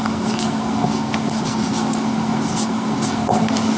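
Dry-erase marker writing a word on a whiteboard: faint short strokes, with one sharper tick about three and a half seconds in.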